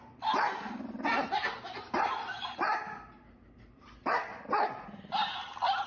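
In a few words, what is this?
dog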